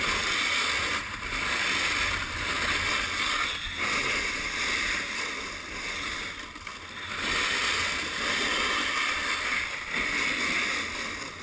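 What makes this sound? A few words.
snowboard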